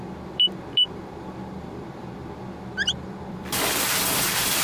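Two short high beeps about half a second apart, a brief chirp near three seconds, then a shower head starts spraying, a steady hiss of water that runs on.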